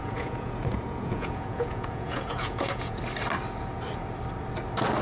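Light taps and clicks of cardboard trading-card boxes being handled, scattered and faint, with one louder short rustle or knock near the end, over a faint steady hum.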